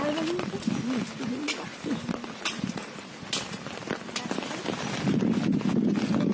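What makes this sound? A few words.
water splashing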